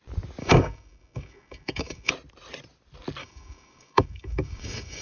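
A meat cleaver knocking on a wooden cutting board: one sharp, loud knock about half a second in, then lighter scattered knocks and clicks. Near the end come the softer sounds of the blade cutting through raw beef.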